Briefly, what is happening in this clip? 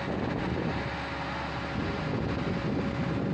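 Mobile crane's diesel engine running steadily, swelling unevenly under load.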